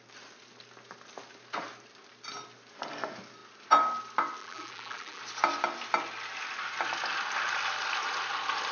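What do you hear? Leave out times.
Clinks and knocks of a stainless roasting pan and a mesh strainer against a glass dish, one ringing briefly.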